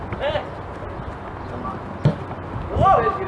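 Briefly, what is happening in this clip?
Players' shouts on a football pitch.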